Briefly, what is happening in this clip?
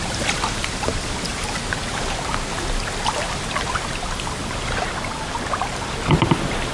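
Lake water lapping gently around a wooden pier, with faint scattered taps.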